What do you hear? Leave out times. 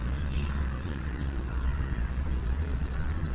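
Outdoor ambience: scattered short bird calls.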